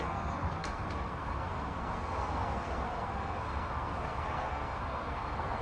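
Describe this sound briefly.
Steady outdoor rumble and hiss, with a few short high chirps and a couple of faint clicks.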